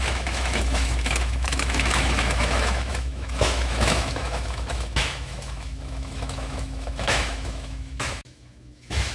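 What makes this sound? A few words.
dry leaves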